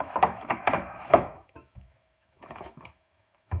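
Rustling and crinkling of a woven plastic reusable shopping bag as hands rummage through the groceries inside, with small knocks of packaging, busiest for about the first second and a half. A few quieter rustles follow, then a dull thump near the end.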